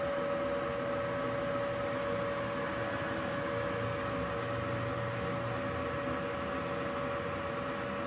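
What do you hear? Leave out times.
Multipro MIG-MAG 200G-SP inverter welding machine switched on and idling, not welding: a steady hum with one clear high tone running through it.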